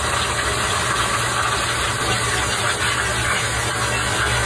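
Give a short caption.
Chicken pieces deep-frying in a pan of hot oil: steady sizzling with scattered small crackles and pops.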